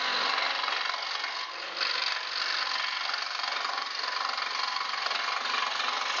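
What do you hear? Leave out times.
Bench power saw running and cutting through a model jet's wing panel.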